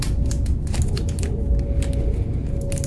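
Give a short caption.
Small plastic seed bag crinkling between the fingers as tiny geranium seeds are picked out of it, in many short, scattered rustles over a low steady hum.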